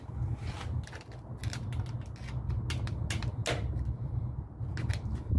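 Irregular metal-on-metal clicks and taps of a long screwdriver working against a MerCruiser 3.0 L engine's connecting rod and crankshaft as the rod is pried loose, with a heavier knock near the end. A steady low hum runs underneath.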